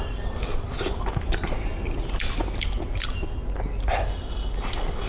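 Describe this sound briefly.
Mouth sounds of a person biting meat off a chicken leg and chewing, with irregular sharp clicks throughout.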